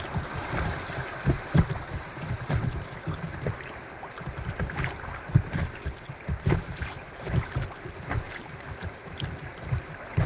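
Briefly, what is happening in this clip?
Fast river current rushing and splashing around an inflatable kayak, with irregular low thumps and wind on the microphone.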